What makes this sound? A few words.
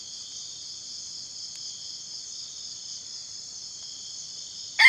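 rooster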